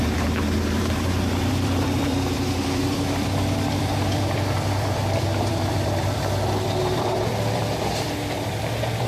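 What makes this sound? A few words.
engine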